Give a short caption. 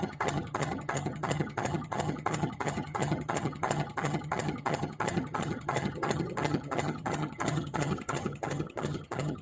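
Air-cooled diesel engine running steadily with an even, rapid chugging beat as it drives a brick kiln's draft fan by V-belts.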